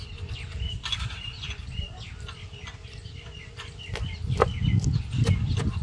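Kitchen knife slicing green chillies on a plastic cutting board: a series of sharp clicks as the blade strikes the board, mostly in the second half. Birds chirp in the background throughout.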